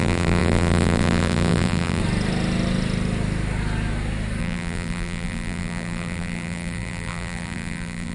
Traditional New Year, The plaza in front of the temple, The sound of firecrackers, Motorcycle sound, Very many children are playing games, Zoom H4n+ Soundman OKM II